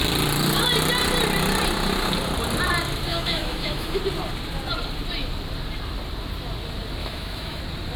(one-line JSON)
{"title": "椰油村, Koto island - In front of the restaurant", "date": "2014-10-28 17:35:00", "description": "In front of the restaurant, Small tribes, Traffic Sound", "latitude": "22.05", "longitude": "121.51", "altitude": "19", "timezone": "Asia/Taipei"}